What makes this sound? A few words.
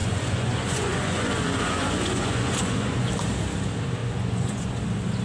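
road traffic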